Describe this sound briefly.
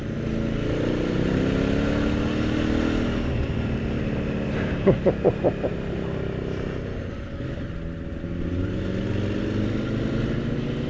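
Motorcycle engine heard from the rider's helmet camera over steady wind rush, its pitch rising and falling again and again as it accelerates and slows through the bends.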